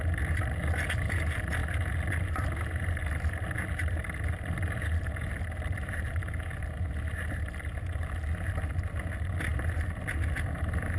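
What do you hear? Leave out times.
Steady low rumble of wind buffeting a helmet-mounted GoPro's microphone during a downhill bicycle descent.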